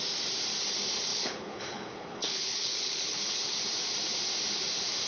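Automatic paint spray gun of a drum-type slider painting machine spraying with compressed air, giving a steady hiss. About a second in, the hiss cuts out for about a second and then resumes: the timed one-second stop between spraying periods.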